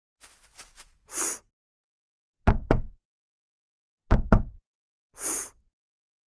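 Knocking on a front door: two quick knocks about three seconds in, then two more about a second and a half later. A short hissing burst of noise comes before the first knocks and another after the last.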